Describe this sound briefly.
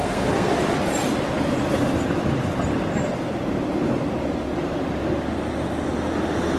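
Road traffic.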